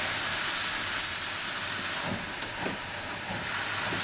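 Steady steam hiss from a two-foot-gauge SAR Ng15 steam locomotive, with a louder, higher burst of hiss about a second in and a few light knocks near the middle, as the engine loses grip on wet, slippery rails and slides backwards.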